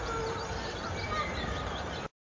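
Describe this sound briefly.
Outdoor ambience with small birds chirping repeatedly over a steady background hiss.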